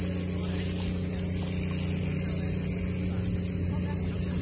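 A steady low motor hum made of several even tones, with a steady high hiss above it.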